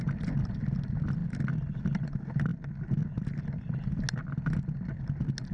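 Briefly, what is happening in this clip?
Mountain bike ridden fast over a dirt and leaf-covered singletrack, picked up by a mounted action camera: a steady, loud rumble of tyres and wind, with frequent sharp clicks and rattles as the bike jolts over bumps.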